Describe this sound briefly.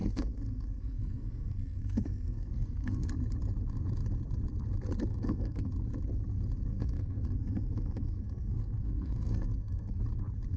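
Wind rumbling steadily on the microphone of a camera riding on a cyclocross bike, with scattered knocks and rattles as the bike runs over bumpy grass.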